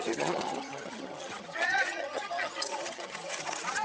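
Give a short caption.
Distant men's voices shouting and calling across a football pitch.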